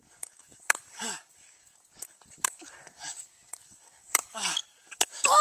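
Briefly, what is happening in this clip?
A pickleball rally.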